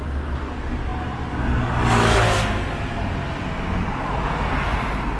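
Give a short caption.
Street traffic: a steady low rumble of road vehicles.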